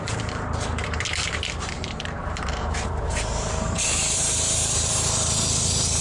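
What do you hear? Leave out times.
Aerosol can of gold spray paint spraying.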